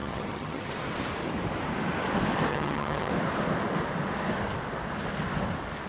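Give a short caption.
Whitewater rapids rushing and splashing around a kayak, with wind buffeting the microphone.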